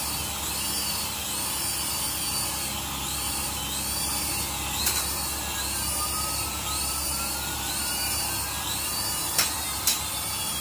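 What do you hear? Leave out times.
Small RC toy helicopter's electric motors and rotors whining steadily.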